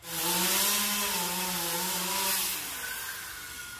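Chainsaw running under load with a steady, slightly wavering engine note, cutting through a palm trunk; it eases off about three seconds in.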